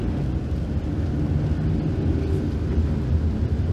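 Steady low rumble of a van's engine and road noise, heard from inside the cab while driving.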